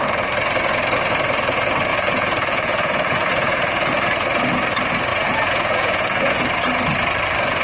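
Massey Ferguson 375 tractor's four-cylinder diesel engine running steadily, with a few faint ticks in the second half.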